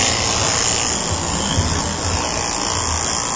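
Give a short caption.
Corded electric pet clipper running steadily as it shaves a Maltese terrier's coat.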